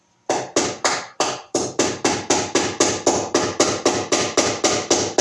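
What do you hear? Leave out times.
Hammer driving a nail into a wooden board overhead.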